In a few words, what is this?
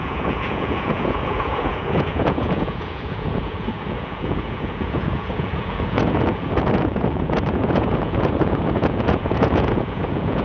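train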